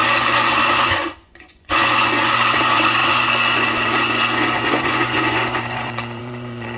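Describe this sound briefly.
Electric coffee burr grinder running steadily as it doses ground coffee into an espresso portafilter.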